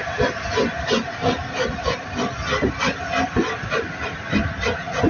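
LNER A4 Pacific steam locomotive 'Sir Nigel Gresley' pulling a train away at low speed. Its three-cylinder exhaust chuffs in an even beat of about four a second over a steady steamy hiss, with the coaches' wheels rolling past on the rails.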